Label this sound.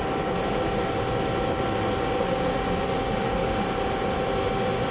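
boring mill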